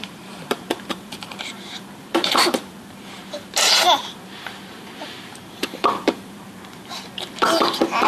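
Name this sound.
baby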